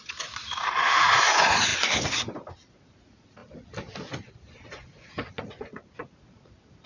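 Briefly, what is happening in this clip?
Sheets of drawing paper rustling as they are moved and swapped.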